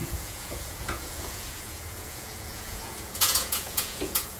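Sharp clicks and rattles of hard plastic and metal parts of a split air conditioner's indoor unit being handled with a hand tool. A cluster comes about three seconds in and two more follow shortly after, over a steady low hiss.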